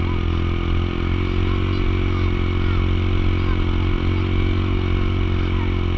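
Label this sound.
engine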